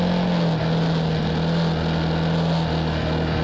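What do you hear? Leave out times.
Honda CT125's single-cylinder four-stroke engine running as the bike is ridden over gravel and sand. Its note holds steady.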